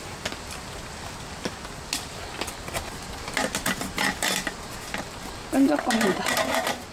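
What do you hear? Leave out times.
Folding camp chair and folding camp table being set up: the metal frame poles clatter and clink into place, with fabric rustling, as a string of separate knocks and rattles.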